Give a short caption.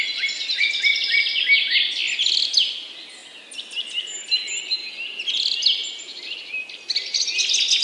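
Many small birds chirping at once in a dense, continuous chorus that swells and fades.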